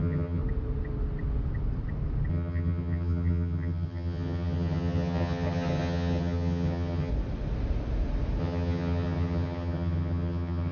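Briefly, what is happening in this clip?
Daihatsu Mira Tocot kei car being driven, its steady low engine and road rumble running throughout.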